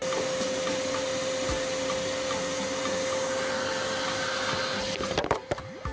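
Electric angle grinder working the rusted bare sheet metal of a car body, a steady hiss with a steady whine, cut off about five seconds in, then falling in pitch as it spins down.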